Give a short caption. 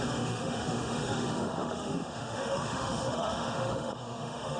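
Steady mechanical hum with a few fixed tones, from running refrigeration equipment on the site.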